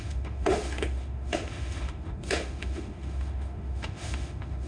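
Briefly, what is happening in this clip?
Cauliflower florets being scraped out of a plastic bowl with a silicone spatula and dropped onto a non-stick dehydrator sheet.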